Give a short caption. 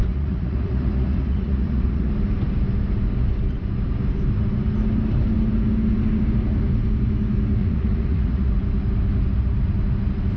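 Cabin noise of a Bombardier CRJ-200 regional jet taxiing: a steady low rumble and hum from its rear-mounted GE CF34 turbofans at taxi power.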